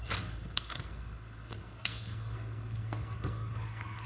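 Fingers pressing and squishing clear slime packed with tiny foam beads, giving scattered crackling pops and soft squelches, with one sharper pop about two seconds in.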